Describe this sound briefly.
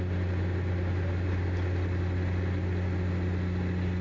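Cabin drone of a Dash 8 Q400's turboprop engines and propellers in the climb.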